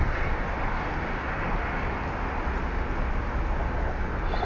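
Steady low rumbling outdoor background noise with no distinct events.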